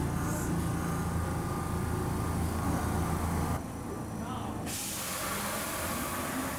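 Kintetsu 6020-series electric commuter train running with a low steady hum. About five seconds in, a sudden, loud hiss of compressed air breaks out from the train and holds steady.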